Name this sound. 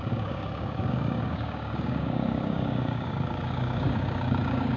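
truck engine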